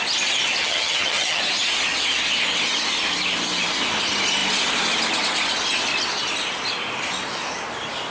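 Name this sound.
birds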